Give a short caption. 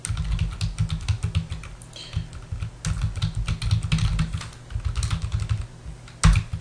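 Typing on a computer keyboard: quick runs of keystrokes, broken by a couple of short pauses.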